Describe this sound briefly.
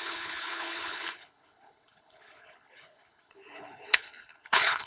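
Cordless drill running steadily at low speed, winding a piece of wire around a bolt's threads to form a small spring.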